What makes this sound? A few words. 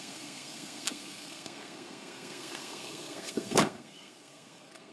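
car door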